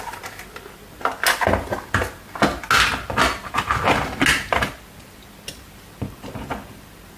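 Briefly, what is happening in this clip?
Plastic clicks, knocks and rattles from a Lima HST model power car as its body is pulled off the chassis and the parts are handled on a cutting mat.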